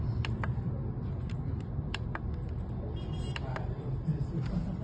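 Keypad buttons on a Noyafa NF8108-M cable tester clicking as they are pressed and released: three pairs of sharp clicks, each pair about a second and a half after the last, over a steady low background rumble.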